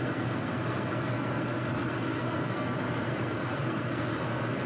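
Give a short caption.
Steady low hum with an even hiss of blowing air inside a parked truck's cabin, from the idling engine and the climate-control fan.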